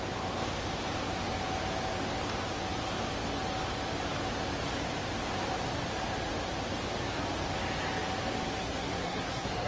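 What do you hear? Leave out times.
Steady, even rushing noise of an indoor swimming pool, water movement mixed with air handling, with a faint steady hum in it.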